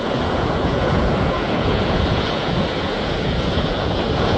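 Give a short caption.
Sea surf washing onto a beach: a steady rush of breaking waves that swells gently now and then.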